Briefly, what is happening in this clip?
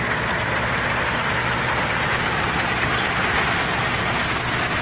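New Holland 1530 combine harvester running steadily while cutting wheat.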